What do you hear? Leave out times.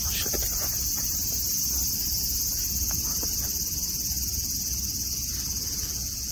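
Chorus of summer cicadas: a steady high-pitched drone sitting in two high bands, with a low hum beneath it.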